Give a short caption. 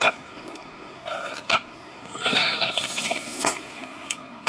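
Unpowered vacuum cleaner motors being handled and set down on a hard tabletop: a series of sharp knocks and clinks from their metal and plastic housings.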